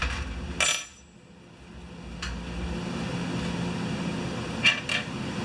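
A few sharp metallic clicks and clinks: the loudest about a second in, and two close together near the end. They come from a screwdriver working the float-bowl screw and the brass float bowl coming off a Mikuni carburetor. A steady low hum runs underneath.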